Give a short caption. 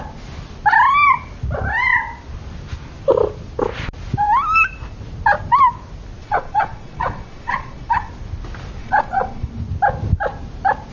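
Kitten mewing.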